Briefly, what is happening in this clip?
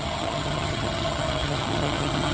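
Mitsubishi Fuso Canter 136 PS light truck, loaded with coal, climbing a muddy slope: its diesel engine labouring at a steady pitch, growing louder as it approaches and passes close by.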